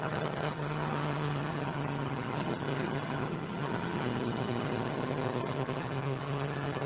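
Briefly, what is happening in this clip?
Open-wheel formula race car's engine heard from onboard at racing speed, its pitch climbing through the revs and dropping sharply at each gear change.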